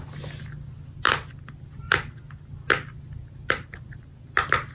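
Silicone watermelon pop-it fidget toy having its bubbles pressed: about six single pops roughly a second apart, the last two in quick succession. Not very good pops.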